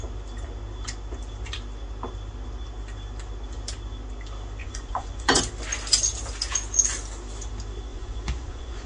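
Steel Peerless handcuffs and their linking chain clinking, with a cluster of sharp metallic clinks about five and a half to seven seconds in and a few scattered clicks elsewhere, over a low steady hum.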